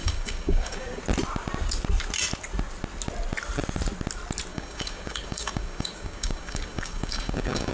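Close-up eating sounds of two people eating rice and masala chicken fry by hand: a steady run of quick chewing and lip-smacking clicks, with fingers mixing rice against steel plates. The sharpest smacks come about one and a half and two and a half seconds in.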